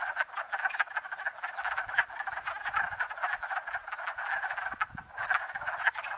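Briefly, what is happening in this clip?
A breeding chorus of many male wood frogs chattering together in a spring pond: a dense, unbroken stream of short overlapping calls.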